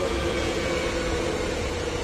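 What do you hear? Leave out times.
Two coupled Newag Impuls 2 electric multiple units passing at speed: a steady rumble of wheels on rail with a traction hum holding a few steady tones.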